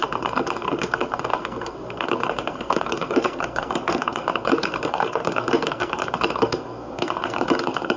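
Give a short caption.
Typing on a GMK67 custom mechanical keyboard with Cherry MX Black linear switches, a PC plate, full foam and GMK Pixel keycaps: a fast, steady run of keystrokes with a few brief pauses.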